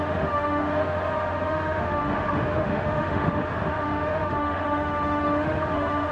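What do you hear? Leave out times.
Woltman THW 7528-D drilling rig running, its Caterpillar C18 diesel engine going steadily under several steady whining tones, with a lower tone that keeps cutting in and out.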